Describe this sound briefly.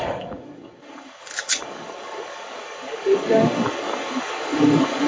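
Two pistol shots.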